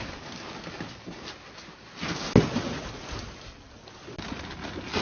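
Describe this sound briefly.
Filled woven plastic sacks being handled and stacked.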